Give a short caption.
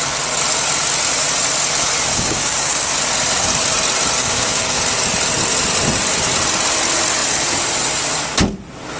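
Steady motor-vehicle noise, with a few sharp clicks and knocks.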